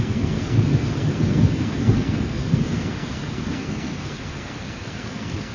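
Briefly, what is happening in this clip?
Thunderstorm: thunder rumbling over steady rain.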